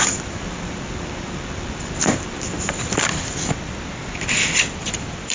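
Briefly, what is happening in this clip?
Plastic DVD case being handled and opened.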